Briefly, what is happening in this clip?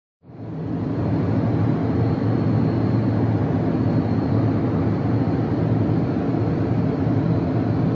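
Jet airliner cabin noise in flight.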